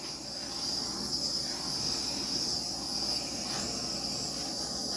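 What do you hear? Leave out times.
Small handheld torch running with a steady high hiss, passed over a wet acrylic pour to bring up cells.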